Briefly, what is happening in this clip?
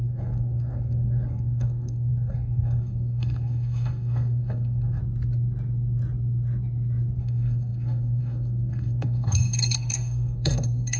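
Light metallic clicks and clinks of hand tools and steering-rack parts being handled, over a steady low hum.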